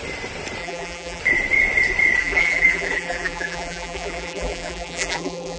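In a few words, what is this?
animal call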